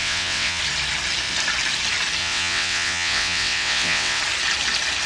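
Raw chicken breasts frying in hot oil in a skillet: a steady sizzle with faint scattered crackles.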